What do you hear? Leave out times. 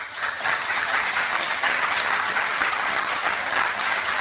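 Audience applauding.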